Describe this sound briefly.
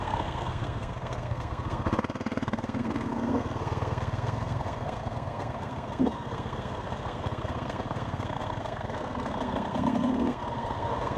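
Dirt bike engine running steadily under the rider on a rough trail.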